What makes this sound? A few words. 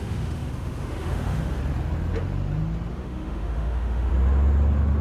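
vehicle engine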